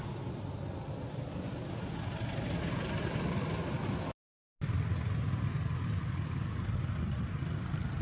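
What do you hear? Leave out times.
Steady engine hum.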